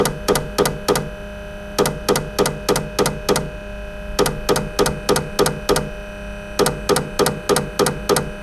Poznan, Mateckiego Street - clicking of dying tape plaer
last breaths of an old tape player. it's beyond repair. twitching, buzzing and ticking.
Poznań, Poland